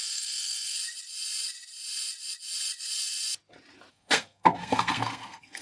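Drill press running as it drills a 5 mm hole in a mild-steel plate: a steady whine with many high tones for about three and a half seconds, then it stops. A couple of sharp knocks and rattling follow near the end.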